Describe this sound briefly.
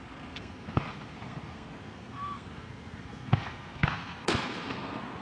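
Aerial fireworks shells launching and bursting overhead.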